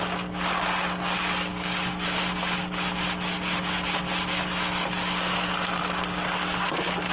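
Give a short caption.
A clothes iron sliding back and forth over baking parchment paper laid on vellum: a continuous rustling, scraping paper sound full of small crackles, with brief lulls. A steady low hum runs underneath.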